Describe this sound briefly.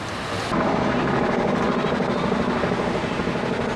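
Low steady outdoor hum.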